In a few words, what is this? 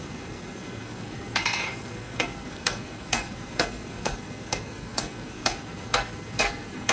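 hammer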